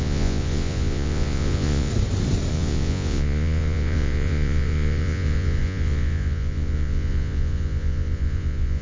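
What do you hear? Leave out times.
Harley-Davidson Low Rider's Milwaukee-Eight V-twin engine running under way, with wind and road noise on the microphone.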